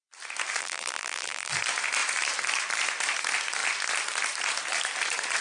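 Studio audience applauding, starting just after a brief silence at the very beginning.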